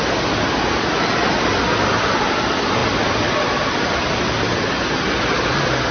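Steady din of an indoor water park: rushing, splashing water from the wave pool mixed with distant voices, an even wash of noise with no single sound standing out.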